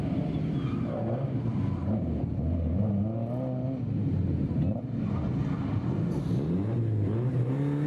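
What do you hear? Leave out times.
Ford Sierra rally car's engine revving hard, the pitch repeatedly climbing and dropping.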